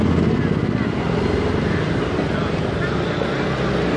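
A motor vehicle engine running close by: a low rumble that starts suddenly, pulses for about a second, then runs steadily, with crowd voices faintly behind it.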